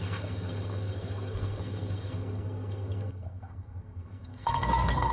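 Tap water running faintly over green pine cones in a wire-mesh strainer, fading out about two and a half seconds in. Near the end the cones are tipped from the strainer into a stainless steel pot, landing with a clatter and a ringing tone from the pot.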